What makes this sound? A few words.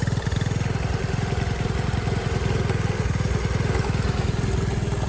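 motorcycle engine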